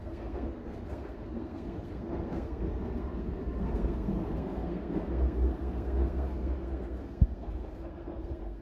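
A London Underground S7 Stock train heard from inside the carriage while running along the track: a steady low rumble of wheels on rail with a faint motor whine. There is one sharp knock about seven and a half seconds in.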